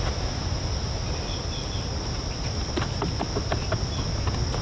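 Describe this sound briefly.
Insects droning steadily in the woods, under light clicks and knocks as a roof-rack vehicle awning is rolled up and stowed.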